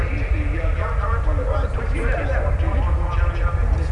Lillingstone Dayrell with Luffield Abbey, UK - british motorcycle grand prix 2013 ...
moto2 race 2013 ... lavalier mics ...